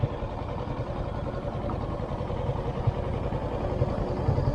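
Motorcycle engine running steadily, slowly getting louder.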